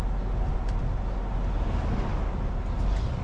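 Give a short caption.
MAN truck's diesel engine running steadily while driving, with road and tyre noise; a low, even drone.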